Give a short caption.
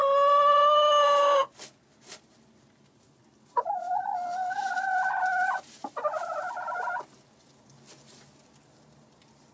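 Chickens in a henhouse calling: a series of about six long, drawn-out calls with quiet gaps between them.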